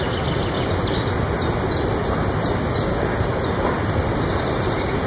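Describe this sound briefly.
Several kinds of small songbirds singing around a reedbed, in recurring phrases of fast, high-pitched trills and chirps over a steady outdoor background hiss.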